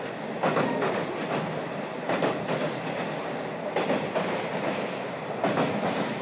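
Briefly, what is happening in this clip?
Running sound inside a JNR 50-series passenger coach, recorded with a window slightly open: wheels clacking irregularly over rail joints, with a couple of brief high squeals.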